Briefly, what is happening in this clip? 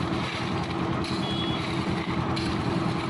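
Concrete mixer machine running steadily, its engine and turning drum giving a constant hum.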